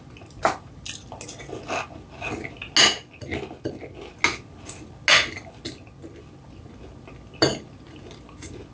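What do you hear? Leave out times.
Spoon clinking and scraping against a cereal bowl in irregular sharp clicks, with crunchy chewing of cereal between spoonfuls.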